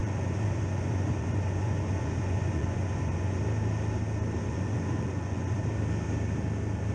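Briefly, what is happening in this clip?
Triumph Tiger Explorer XRx motorcycle's three-cylinder engine running at a steady cruising speed, with wind and road noise, the pitch drifting only slightly.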